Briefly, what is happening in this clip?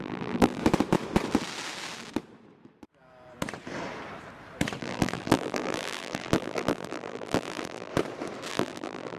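Consumer firework barrage cakes firing: a rapid string of sharp bangs over dense crackling.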